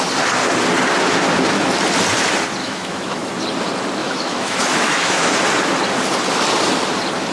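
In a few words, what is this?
ocean waves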